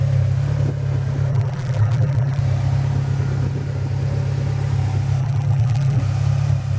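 Sand car's GM Ecotec four-cylinder engine idling steadily through its muffler and dual exhaust.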